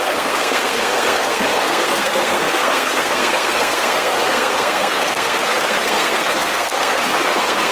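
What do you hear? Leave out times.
A shallow karst stream in spring high water, rushing steadily and churning white over stones and leaf litter.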